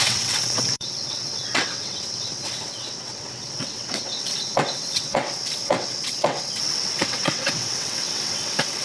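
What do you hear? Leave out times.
Crickets or cicadas giving a steady high-pitched drone. Over it come sharp knocks from dry wood as a dead branch is pulled and handled.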